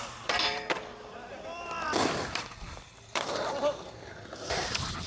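Skateboards on a concrete skatepark: wheels rolling on the concrete, with a series of sharp clacks as boards hit the ground.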